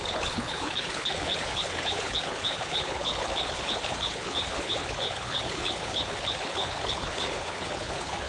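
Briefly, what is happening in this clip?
Small creek water running steadily.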